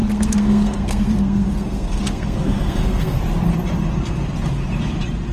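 Truck engine idling, a steady low hum, with a few faint clicks and crinkles as the foil food container is handled.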